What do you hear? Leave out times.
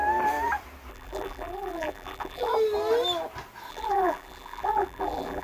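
A string of short whimpers and squeaks from German Shepherd dogs, the mother and her week-old nursing puppies, a dozen or so calls bending up and down in pitch.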